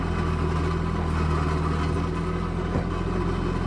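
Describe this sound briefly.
Mahindra eMax compact tractor's diesel engine running steadily at idle.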